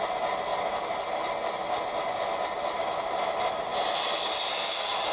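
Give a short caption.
HO-scale model train running on the layout track: a steady electric-motor whir and light rail clatter.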